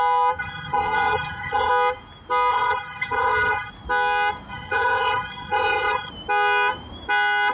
Sound effects > Vehicles
The sound of a car alarm. Recorded in West London on the 6th of September 2025 using a Google Pixel 9a phone. I want to share them with you here.